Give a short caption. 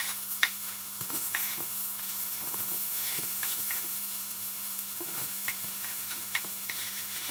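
Butter-sugar caramel with chopped apples sizzling in a stainless steel saucepan, stirred with a wooden spoon that clicks against the pan now and then.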